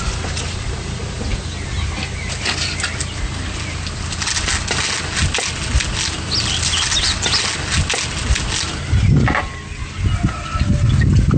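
Dry, papery onion skin crackling and rustling as it is cut and peeled off with a knife, in quick bursts of crackles. A dull knock comes about nine seconds in.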